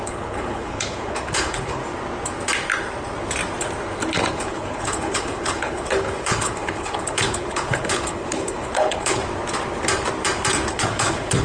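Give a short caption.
Hands screwing the cap of a plastic cable gland down by hand around a cable.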